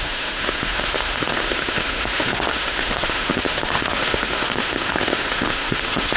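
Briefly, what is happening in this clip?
Rain falling in a forest: a steady hiss with many separate drops ticking sharply all through.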